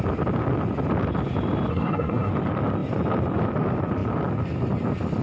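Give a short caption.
Engine and road noise heard from inside a moving vehicle, loud and steady.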